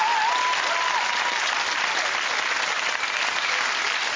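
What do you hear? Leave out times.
Studio audience applauding, a dense steady clapping.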